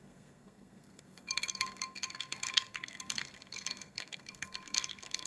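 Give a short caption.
Ice cubes clinking against a glass tumbler as an iced matcha latte is stirred.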